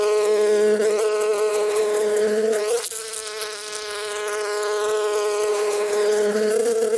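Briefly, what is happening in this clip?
Honeybees buzzing in flight.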